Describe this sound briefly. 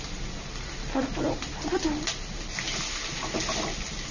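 Chopped vegetables frying in a metal kadai with a steady faint sizzle, while a spatula stirs them, scraping and tapping irregularly against the pan.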